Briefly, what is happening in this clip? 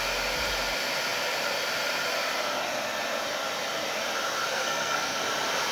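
Handheld electric hair dryer running steadily as it blow-dries hair, an even rushing of air.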